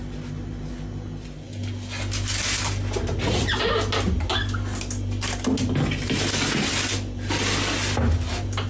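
Oven door being opened and a parchment-lined baking sheet pushed onto the oven rack: paper rustling with metal clanks, scrapes and knocks, over a steady low hum.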